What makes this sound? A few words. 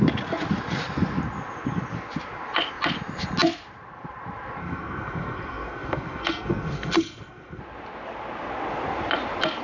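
mallet on axe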